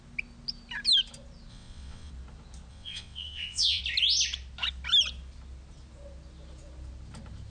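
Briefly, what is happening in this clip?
Caged pica hueso singing in bursts of quick, high whistled notes that slide up and down.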